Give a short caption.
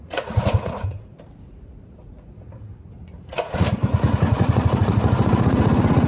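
Predator 212 single-cylinder four-stroke minibike engine, fitted with a stage one kit (pod air filter, rejetted carburettor, aftermarket exhaust), being pull-started.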